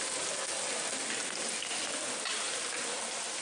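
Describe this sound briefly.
Steady hiss of water dripping and trickling inside a wet volcanic cave, with scattered sharp drips and clicks.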